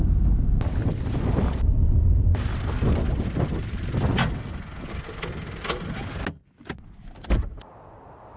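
Car on the move, a steady low rumble with scattered clicks, which cuts off sharply about six and a half seconds in; two short knocks follow, the second and louder one near the end.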